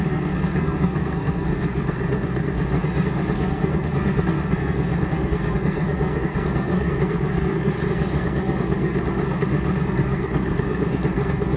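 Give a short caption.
Turbocharged Suzuki Hayabusa drag bike's inline-four engine idling steadily, with no revs.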